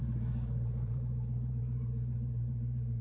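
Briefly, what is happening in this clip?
Dodge Challenger SRT Hellcat's supercharged 6.2-litre V8 idling steadily while warming up after a cold start.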